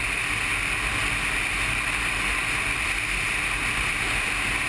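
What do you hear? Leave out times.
Sport motorcycle cruising steadily at highway speed, heard from a camera mounted on the bike: the engine's steady drone mixed with rushing wind.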